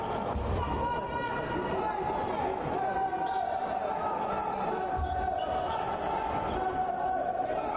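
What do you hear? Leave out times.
A handball bouncing on a wooden sports hall floor, with spectators' voices echoing around the hall.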